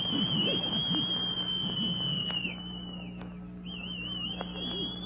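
A person whistling: a long, high, shrill whistle held near one pitch with small wavering dips, breaking off about two and a half seconds in, then a second long whistle starting about a second later.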